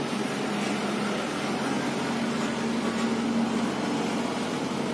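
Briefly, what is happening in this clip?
Sakai SW652 tandem asphalt roller's diesel engine running steadily.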